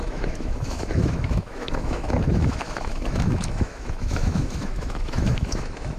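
Mountain bike running fast down a dirt singletrack: tyres on dirt and roots, the bike rattling and knocking irregularly over bumps, with wind rushing over the microphone.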